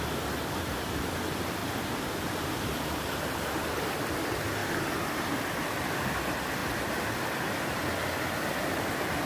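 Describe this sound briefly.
Surf washing onto a sandy beach as a steady, even rush, with wind buffeting the microphone in low rumbles.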